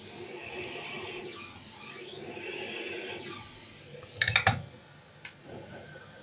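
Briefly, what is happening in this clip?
Hands handling plastic laptop parts on the bench.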